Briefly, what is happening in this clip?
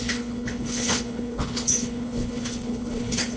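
Scattered light knocks and clicks of kitchen cupboards and drawers being handled while a knife is fetched.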